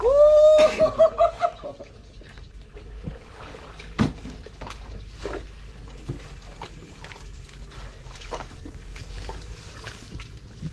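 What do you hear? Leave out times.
Scattered splashes and knocks in shallow water.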